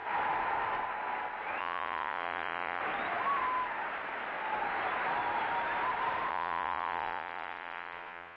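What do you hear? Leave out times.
Studio audience applauding.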